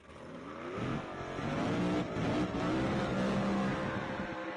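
Chevrolet pickup truck's engine at full throttle on a drag-strip launch, swelling up and climbing in pitch as the truck pulls away with tyres spinning and smoking, then dropping away near the end.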